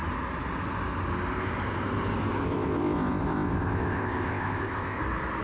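Road traffic: a car passing on the street, the tyre and engine noise swelling to its loudest about halfway through, then easing off.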